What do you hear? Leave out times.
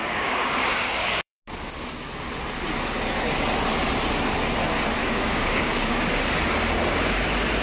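City bus running through traffic, heard from inside the passenger cabin: a steady low engine and road rumble, with a rising whine over the last part as the bus gathers speed.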